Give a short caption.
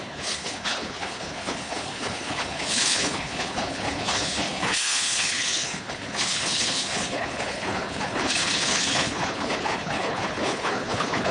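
Canadian Pacific diesel locomotives running light across a steel overpass bridge, engines running and wheels clacking over the rails. They grow louder as they come onto the bridge and ease off as they move away.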